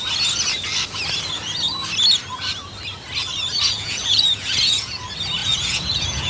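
A flock of rainbow lorikeets chattering: a busy stream of short, high chirps and squeaks.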